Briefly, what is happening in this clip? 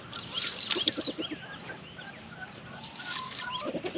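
A flock of chickens clucking and calling.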